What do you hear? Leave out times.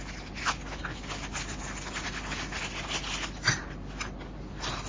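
A clear plastic bag of spare plastic keycaps being handled and opened: the thin plastic crinkling and rustling, with the small keycaps clicking against each other inside, and a few short pauses.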